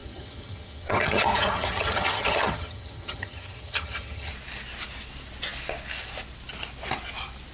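Hands handling a plastic phone charger and its cardboard box tray. A scraping, rubbing burst lasts about two seconds, followed by scattered light clicks and taps.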